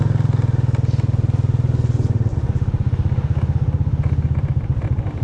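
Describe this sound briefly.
Motorbike engine running under way, close to the microphone.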